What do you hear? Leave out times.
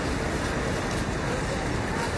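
Steady roadside traffic noise, with faint scattered voices of people nearby.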